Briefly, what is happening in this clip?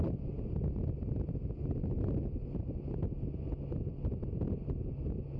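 Heavy wind buffeting on the microphone of a motorcycle cruising at speed, with the steady drone of the BMW K1600 GTL's inline-six engine and tyres underneath and a few brief louder gusts.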